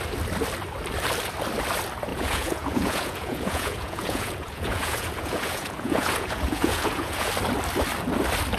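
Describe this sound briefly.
Water sloshing and splashing as someone wades through a shallow river.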